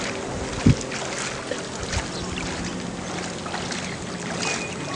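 Lake water lapping and splashing gently against jetty pilings and a floating pontoon, with a single low thump about a second in.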